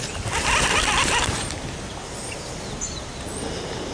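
Fishing reel whirring in two short bursts, about a second in and again near the end, as line runs on or off the spool. A few faint bird chirps sound between them.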